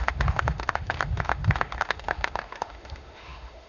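A small group applauding with quick, scattered hand claps that die away about three seconds in.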